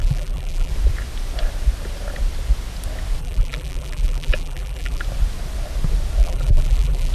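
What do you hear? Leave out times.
Underwater sound picked up by a submerged action camera.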